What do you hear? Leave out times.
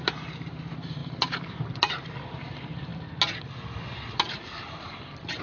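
Metal spatula stirring food in an aluminium wok, scraping through the contents and knocking against the pan with irregular sharp clacks, over a steady low rumble.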